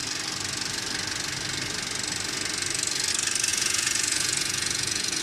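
Cinemeccanica Victoria 5 35mm film projector running with its lamphouse ventilation: a steady mechanical whirr over a low hum, growing a little louder about three and a half seconds in.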